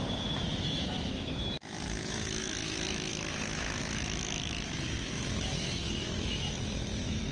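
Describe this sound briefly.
Busy street noise of vehicles and motorbikes running.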